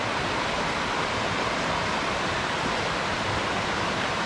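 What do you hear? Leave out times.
Steady rush of a mountain stream cascading over rocks, an even unbroken wash of water noise.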